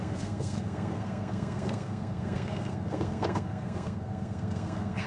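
The sailing yacht's inboard diesel engine running steadily at low revs, with a couple of short squeaks about three seconds in.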